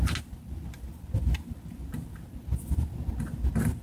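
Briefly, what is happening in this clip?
Scattered light clicks and taps from a hand-held heat-spreader lid and tool against a PS3 motherboard, over low handling rumble.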